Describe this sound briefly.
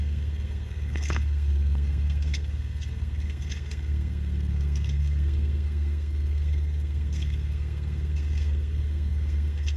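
A sailboat's auxiliary motor running steadily as a low rumble.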